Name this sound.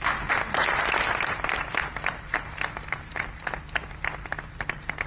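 audience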